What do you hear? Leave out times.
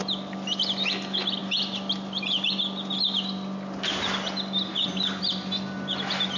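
A brood of baby chicks peeping without pause, many short high cheeps overlapping, over a steady low hum.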